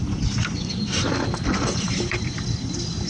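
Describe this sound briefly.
Scattered light clicks and scrapes of hands working at plastic clips and trim in a headlight opening.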